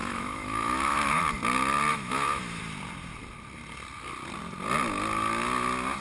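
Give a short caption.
Honda CRF250R's four-stroke single-cylinder engine being ridden hard on a motocross track, revving up and dropping back over and over as the rider accelerates and backs off.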